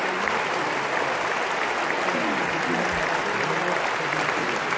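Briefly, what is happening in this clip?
A large assembly applauding steadily.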